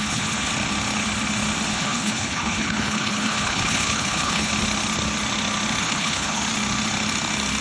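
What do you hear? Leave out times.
An air ambulance helicopter idling on the ground: a steady engine hum with a constant whine that holds level throughout.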